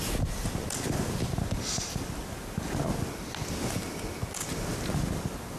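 Low rumble of room and microphone noise, broken by three sharp clicks about a half, three and four seconds in.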